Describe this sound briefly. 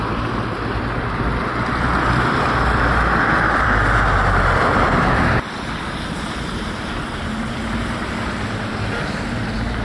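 Road traffic: cars and trucks driving past on a snowy street.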